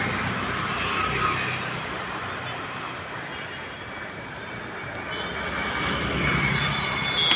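Steady road traffic noise, swelling as a vehicle passes about five and a half to six and a half seconds in. A few sharp clicks near the end come from a heavy knife cutting into palmyra fruit.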